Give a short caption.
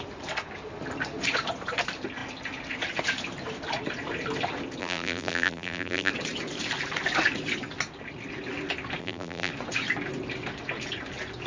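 Water sloshing and dripping in a plastic basin as nutrias (coypu) move about bathing in it: irregular small splashes and drips.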